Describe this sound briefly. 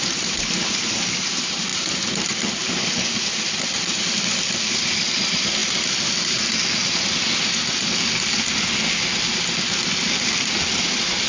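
N scale model train rolling along the track: a steady hissing rush of the small wheels on the rails and the running gear, with scattered light clicks.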